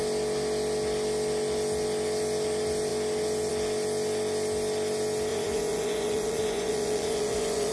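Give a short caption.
Pressure washer running with a steady motor hum.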